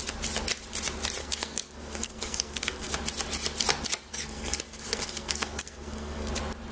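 A tarot deck being shuffled by hand: a dense, irregular run of quick papery clicks and slaps, over a steady low hum.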